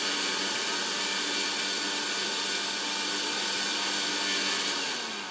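Electric mixer grinder running at full speed, grinding dry whole cumin seeds to powder. About four and a half seconds in it is switched off and the motor winds down with a falling whine.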